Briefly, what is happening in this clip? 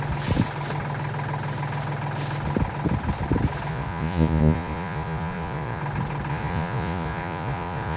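Compact farm tractor engine idling steadily, with irregular knocks and thumps as cut logs are handled and dropped nearby.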